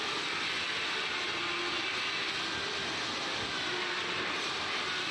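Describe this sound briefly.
Belt polishing machine for stainless steel sinks running: a loud, steady whooshing noise with faint shifting squeals on top.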